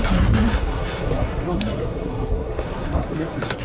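A brief low rumbling thump on the microphone about half a second in, then low steady background noise with a few faint clicks as items are handled.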